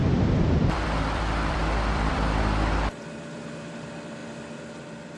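A MOICO sleep sound machine plays recorded electric-fan noise and switches tracks twice. It starts with a loud, steady fan rush, changes about half a second in to a fan noise with a low hum under it, and changes again about two and a half seconds in to a quieter, smoother fan whir with faint steady tones. The sound fades out at the end.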